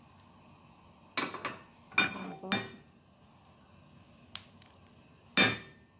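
Nonstick frying pan knocking and scraping against the metal grate of a gas stove as it is lifted and tilted to swirl the heating oil: several ringing clanks from about one and a half seconds in, over a low steady hiss.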